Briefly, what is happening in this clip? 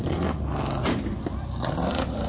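Car engine held against a two-step launch limiter.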